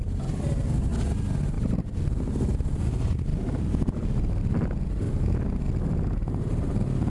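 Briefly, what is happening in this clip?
Wind buffeting the microphone: a loud, steady, uneven low rumble.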